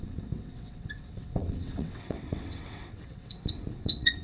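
Marker writing on a lightboard: faint strokes and scratches, with a few short squeaks of the tip near the end.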